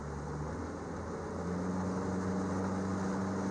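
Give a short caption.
Outboard motor pushing a Lowe aluminium boat under way.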